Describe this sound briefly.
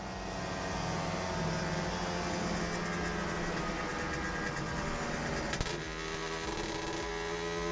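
Yamaha RXZ two-stroke single-cylinder motorcycle engine.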